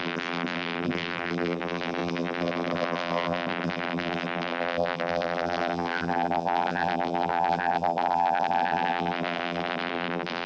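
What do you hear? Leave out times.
A tractor-trailer truck and a pursuing car driving hard and skidding on a gravel shoulder, with tyres squealing.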